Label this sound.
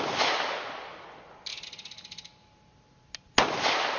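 pistol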